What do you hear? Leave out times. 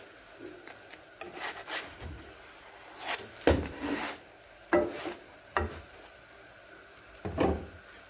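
Msemen flatbread sizzling on a flat black griddle, with a series of sharp scrapes and knocks as the bread is turned and pressed on the pan.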